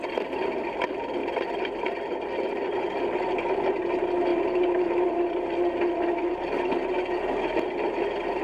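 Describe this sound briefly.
Hay rake clattering and rattling steadily as it is pulled through cut hay, its tine bars and frame shaking, heard up close from a camera mounted on the rake.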